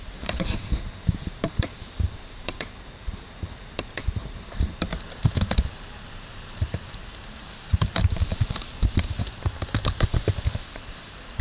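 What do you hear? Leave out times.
Computer keyboard being typed on, heard faintly as irregular runs of sharp key clicks.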